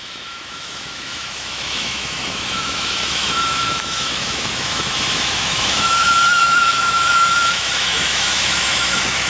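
Embraer regional jet's twin turbofan engines running as it rolls along the runway: a broad roar with a low rumble and a high whine, growing louder as it approaches and strongest about five and a half to seven and a half seconds in.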